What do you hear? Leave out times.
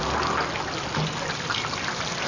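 Batter fritters deep-frying in a wok of hot oil, bubbling and sizzling steadily.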